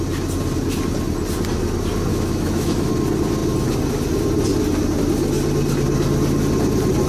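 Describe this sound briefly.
JR West 105 series electric train arriving at its terminus and standing at the platform, with a steady low electrical hum.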